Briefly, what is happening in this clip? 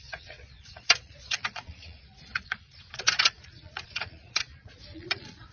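Cleaver blade cutting and tapping into the skin of a whole pig: a run of sharp, irregular clicks.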